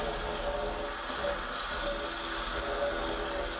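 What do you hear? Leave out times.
Tap water running onto hands and into a stainless steel sink as the hands are washed: a steady rush of water.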